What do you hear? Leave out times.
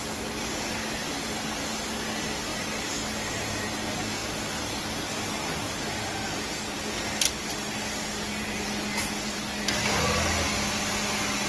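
EMCO Turn 425 MC CNC double-spindle lathe running with a steady mechanical hum.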